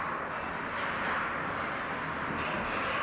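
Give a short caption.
Ice hockey rink sound during play.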